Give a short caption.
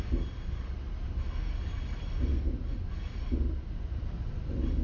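Inside a Metrolink commuter train coach in motion: a steady rumble of wheels on rail.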